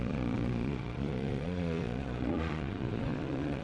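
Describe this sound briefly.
2024 KTM 300 TBI, a 300 cc fuel-injected two-stroke dirt bike engine, revving up and down under throttle while riding.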